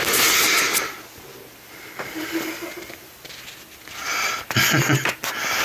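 Handling noise from a phone being picked up and moved to film: a soft breathy rustle at first, then a quick cluster of knocks and bumps about five seconds in.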